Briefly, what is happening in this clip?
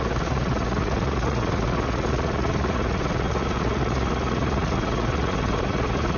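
Helicopter in flight heard from inside the cabin: a steady low rumble of rotor and engine with a few steady high whining tones over it.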